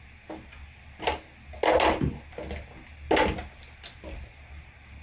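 Small makeup items and containers being handled: a few short knocks and clatters, the loudest about one and a half seconds in, with lighter ticks between.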